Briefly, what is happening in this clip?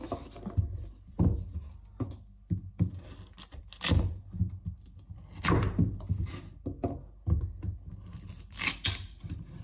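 Kitchen knife cutting through a whole raw cassava root on a wooden chopping board: irregular thunks of the blade hitting the board, with tearing and cracking as it goes through the tough skin and flesh.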